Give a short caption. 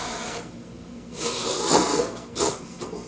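A person slurping ramen noodles.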